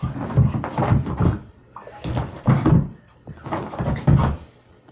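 A large dog growling and grumbling in rough play, in three bursts of about a second each, with some knocks as it scuffles.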